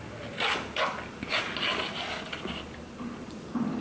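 Spoonfuls of miso soup being sipped and slurped, several short slurps in the first couple of seconds, with a metal spoon scraping and rubbing in a foam bowl.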